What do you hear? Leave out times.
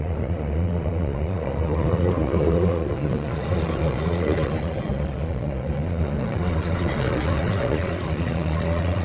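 Train carriages rolling directly over the track: a loud, steady rumble of steel wheels on the rails, with a faint thin wheel squeal coming and going.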